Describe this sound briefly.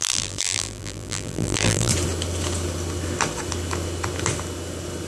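OnePlus One's back cover being pried off with a plastic protractor run around its edge: a handful of sharp, irregularly spaced clicks and snaps as the cover's clips let go, with softer ticks and scrapes between.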